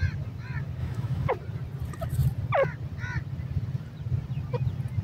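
Grey francolin calling: two sharp notes that fall steeply in pitch, about a second and a quarter apart, with fainter short chirps between and after them, over a low steady rumble.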